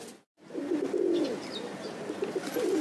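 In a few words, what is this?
dove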